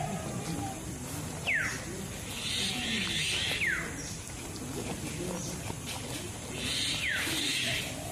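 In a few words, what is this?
bird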